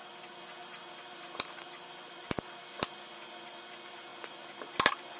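Scissors snipping through a plush toy's fabric and seams, a handful of short sharp snips spaced irregularly, with a quick cluster near the end.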